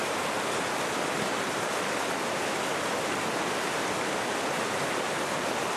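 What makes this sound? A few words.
river water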